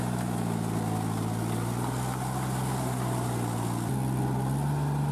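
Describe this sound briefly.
Kubota compact tractor's diesel engine running steadily while the tractor is bogged down in deep mud.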